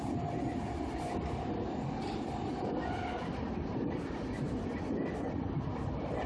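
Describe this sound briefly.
Electric train accelerating away from a station, heard from inside the front car.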